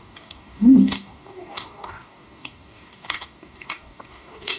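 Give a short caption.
Close-up mouth sounds of someone eating a soft, sticky rice cake topped with cheese.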